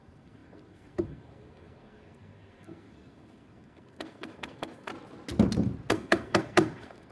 Soundscapes > Urban
A roofing crew hammering on plastic covering on the roof directly next to my windows. Various neighborhood traffic and activities can also be heard.
loud, hammer, bang, field-recording, urban